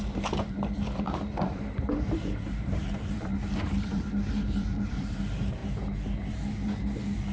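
A whiteboard duster rubbing and wiping across the board, with a few light knocks against the board in the first two seconds. A steady low hum runs underneath.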